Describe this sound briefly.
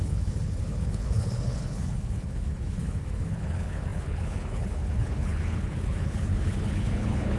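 Airplane engines running with a steady deep rumble.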